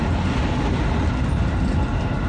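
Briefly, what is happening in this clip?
Electric commuter train running at speed, heard from inside the front car: a steady rumble of wheels on rail with a hum from the traction motors and a few sharp rail clicks.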